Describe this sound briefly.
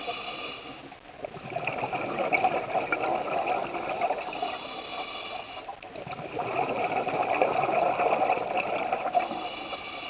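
Scuba diver breathing through a regulator underwater, with exhaled bubbles.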